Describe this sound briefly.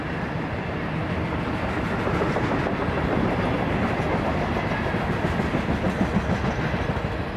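BNSF freight train rolling past close by, a steady rumble of steel wheels on rail with fine rhythmic clicks.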